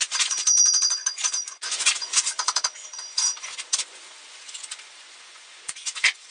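Hand hammer beating down a hot layered steel billet on an anvil in quick blows, the anvil ringing high with each strike. The hammering stops about three seconds in, leaving a few light metal clinks.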